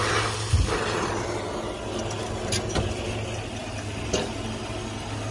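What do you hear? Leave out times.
Brazing torch burning steadily with a rushing hiss and low rumble while it heats a brazed copper joint on an air handler's TX valve to unsweat the line.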